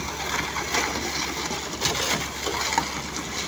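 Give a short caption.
Truck-mounted concrete boom pump running.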